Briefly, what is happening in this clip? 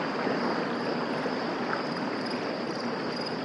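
Night-time ambience.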